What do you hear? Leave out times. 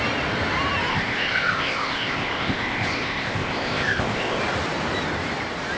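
Ocean surf washing on a beach, an even rushing noise, with many short birds' calls over it.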